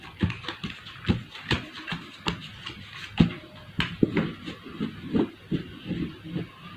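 Playing cards being dealt one at a time onto a cloth-covered table: irregular light taps and snaps, about two a second.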